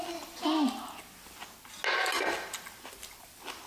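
A person eating with her mouth full: a short closed-mouth "mmm" that falls in pitch, then, about two seconds in, a sharp clink of a metal spoon set down against a dish, followed by a brief louder rustle.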